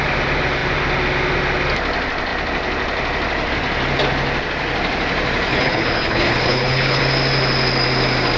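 Truck engines running under load as a tow truck drags a dump truck out of soft sand on a recovery rope. The engine note changes about one and a half seconds in and grows stronger about five and a half seconds in, and a thin high whine joins it.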